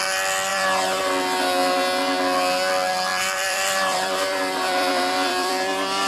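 Control-line stunt model airplane's engine running in flight: a steady drone whose pitch wavers slightly.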